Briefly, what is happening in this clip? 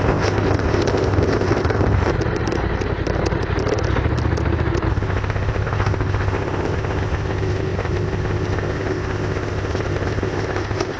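Motorcycle engine running steadily while riding over a rough dirt and gravel track, with frequent small rattles and clicks from the bumps.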